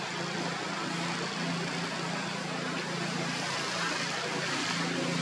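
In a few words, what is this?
engine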